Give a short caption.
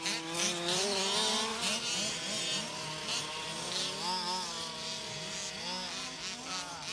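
Several 1/5-scale petrol RC cars' small two-stroke engines buzzing and revving at once. Their overlapping pitches rise and fall as the cars race.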